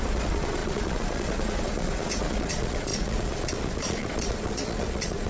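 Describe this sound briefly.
Instant noodles simmering in water in a pan, a faint steady bubbling.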